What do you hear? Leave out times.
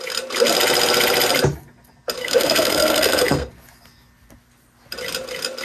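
Industrial single-needle straight-stitch sewing machine running in four short bursts with brief stops in between, stitching a facing onto a curved knit neckline.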